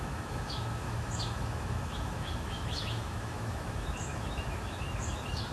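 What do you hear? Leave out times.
Small birds chirping on and off.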